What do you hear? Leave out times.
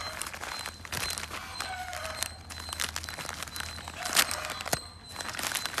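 Hands crinkling and tearing open a plastic courier mailer bag, in sharp rustles and rips.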